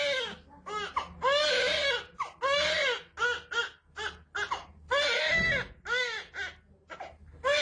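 Newborn baby crying hard during a circumcision: a string of high-pitched cries about a second long, each rising then falling in pitch, broken by quick breaths.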